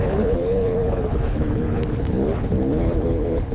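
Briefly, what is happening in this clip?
Off-road dirt bike engine running hard under load up a rocky hill, its pitch rising and falling again and again as the throttle is worked.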